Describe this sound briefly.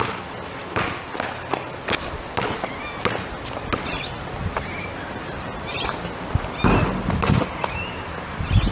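Basketball dribbled on an outdoor asphalt court.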